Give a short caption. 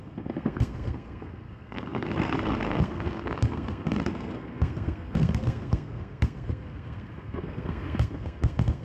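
Aerial firework shells bursting in a rapid, dense barrage mixed with crackling.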